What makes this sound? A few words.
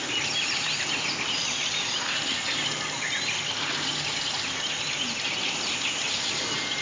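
birds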